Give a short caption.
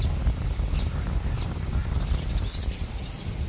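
Small birds chirping.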